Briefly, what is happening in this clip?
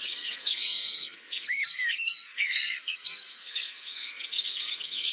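Several birds chirping and singing together: fast rattling trills, short swooping whistles and repeated chirps, over a faint low hiss.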